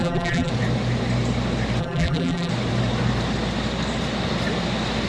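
Heavy thunderstorm rain and wind, a steady rush of noise heard from indoors through a window, with scattered drops tapping. A low steady hum runs under it and stops a little past halfway.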